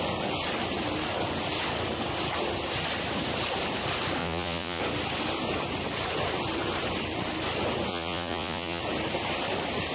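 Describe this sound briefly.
Fast shallow river water rushing past a wooden dugout boat and the legs of men wading as they push it, with wind noise on the microphone.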